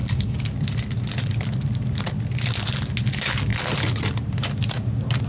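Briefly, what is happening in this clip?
A Panini Prizm WWE hobby trading card pack being torn open, with the wrapper crinkling and scattered small clicks and rustles.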